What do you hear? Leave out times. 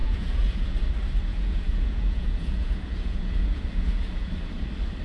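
Container freight train's flat wagons rolling past: a steady, unbroken noise of steel wheels running on the rails.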